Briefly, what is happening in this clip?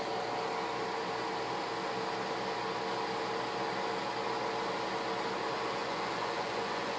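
DC motor with a heavy flywheel running under PWM MOSFET speed control: a steady whirring with whining tones.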